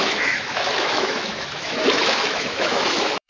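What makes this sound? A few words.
wading water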